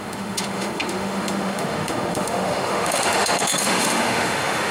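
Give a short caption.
Light metallic clinks and clicks of a hand wrench on the brake caliper bolts and caliper hardware as the caliper is unbolted.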